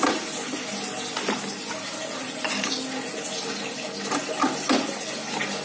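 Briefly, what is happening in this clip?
Screwdriver driving screws that hold a power-supply circuit board to a metal chassis plate: scattered sharp clicks and knocks.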